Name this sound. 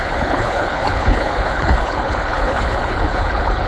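river rapids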